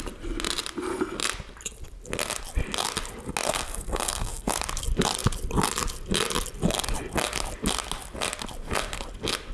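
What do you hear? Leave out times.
Close-miked crunching of raw basmati rice grains being chewed: rapid, dense crunches that barely let up.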